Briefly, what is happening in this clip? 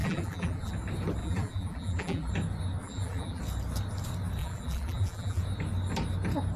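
Backyard hens pecking and scratching, heard as scattered sharp taps and clicks.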